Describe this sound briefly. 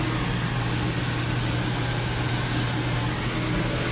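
City street traffic: a steady low engine hum from idling and passing vehicles over general traffic noise.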